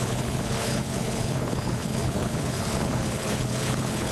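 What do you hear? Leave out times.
Multirotor camera drone's motors and propellers running steadily, with wind on the microphone.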